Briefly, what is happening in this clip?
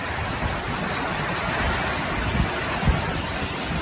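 Tropical cyclone downpour: heavy rain pouring steadily.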